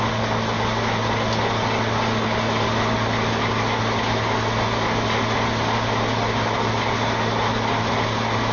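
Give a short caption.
Steady hum and rush of a small electric motor blowing air.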